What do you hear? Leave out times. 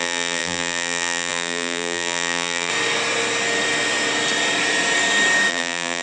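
Cecotec Conga 4690 robot vacuum running as it moves across the floor: a steady suction-fan hiss with a constant high whine.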